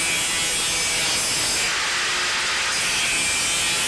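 Angle grinder with an abrasive cutoff wheel cutting through slotted steel shelving channel, a steady high grinding hiss of the wheel biting the metal. About two seconds in it turns harsher and brighter for roughly a second, then settles back.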